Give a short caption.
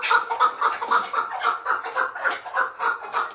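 Chukar partridge calling.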